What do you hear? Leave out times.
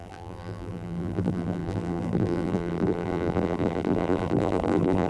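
Electric commuter train pulling away from a station, heard from inside the carriage.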